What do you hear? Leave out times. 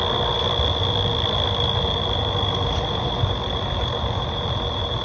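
Ball-bearing turbocharger on an idling turbo Honda Integra engine: the compressor gives a steady high-pitched whistle over the low engine hum, slowly getting quieter.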